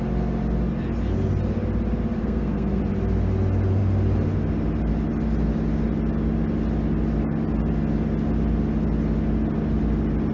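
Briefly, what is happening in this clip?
Running sound inside a GV-E400 series diesel-electric railcar: the diesel engine and drive run with a steady drone.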